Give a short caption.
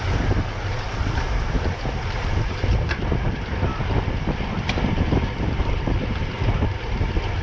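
Steady loud rumble of a vehicle under way, with wind buffeting the microphone.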